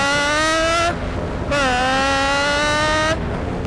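A paramotor's two-stroke engine with its throttle being worked: the pitch climbs for about a second, dips away briefly, then comes back and holds, easing off again for a moment near the end.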